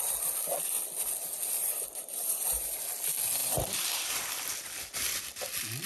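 Plastic bubble wrap and packing material rustling and crinkling as a wrapped clock is pulled out of its box. One sharp knock comes a little under four seconds in, and a brief pitched sound rises and holds near the end.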